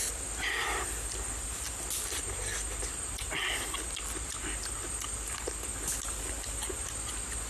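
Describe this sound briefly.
A person eating: many small wet chewing and lip-smacking clicks.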